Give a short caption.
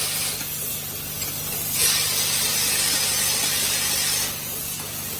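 Automatic bolt-and-nut assembly machine running: a steady hum under continuous clattering of its mechanism.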